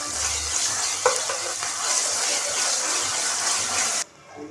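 Onions and green chillies sizzling in hot oil in a steel pan while a metal spoon stirs them, with one sharp clink of the spoon about a second in. The sizzling cuts off abruptly about two-thirds of the way through.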